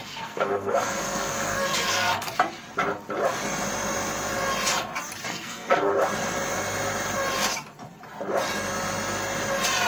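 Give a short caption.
Hydraulic pump of a 5-ton log-splitter forging press running under load as the dies squeeze a red-hot steel billet.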